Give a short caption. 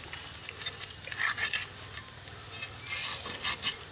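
Steady high-pitched insect chorus that swells and dips slowly.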